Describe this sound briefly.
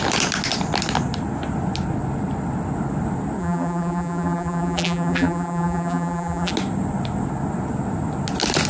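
Packaging of a Kinoko no Yama chocolate snack being opened and handled: crinkling and tearing in about six bursts of rustling, with quiet pauses between them.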